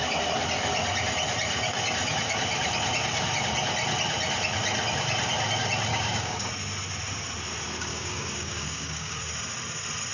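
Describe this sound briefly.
Hose-fed gas torch burning with a steady hiss while heating a copper radiator tank for soldering.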